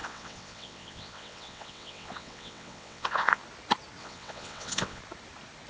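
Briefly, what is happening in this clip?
Mostly quiet, with a few scattered footsteps scuffing on a rocky dirt trail.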